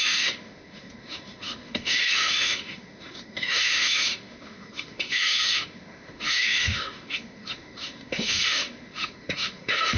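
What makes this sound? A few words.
spatula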